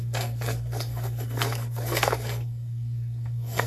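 Scratchy rustling and light clicks of small items being handled and pushed into a bag, in a few short bouts, over a steady low hum.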